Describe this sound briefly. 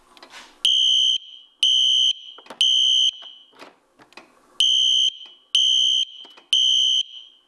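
Wheelock Exceeder horn strobe sounding a fire alarm evacuation signal on its code-3 temporal tone: three high beeps, a pause.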